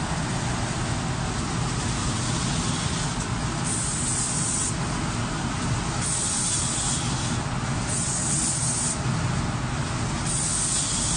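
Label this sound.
spray gun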